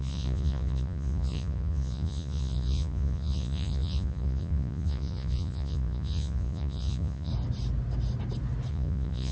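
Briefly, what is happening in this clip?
Pencil scratching on drawing paper in short, irregular strokes as lines are sketched, over a faint steady low hum.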